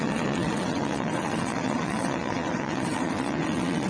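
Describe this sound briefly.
Stainless soybean hulling and splitting machine for tempe running steadily with a loud motor hum.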